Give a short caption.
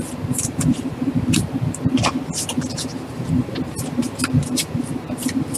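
Baseball cards being handled and flipped through one by one: irregular soft swishes and light ticks of card stock sliding and being set down, over a faint steady hum.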